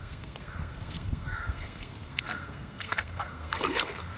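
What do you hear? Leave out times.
Several short, harsh bird calls over a low steady rumble, with water sloshing and splashing as a person wades into a shallow weedy pond.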